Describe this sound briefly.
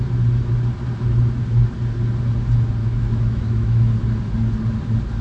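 A steady low mechanical hum with a fluctuating low drone.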